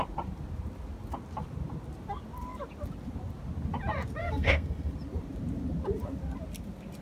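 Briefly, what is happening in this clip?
Domestic hens clucking.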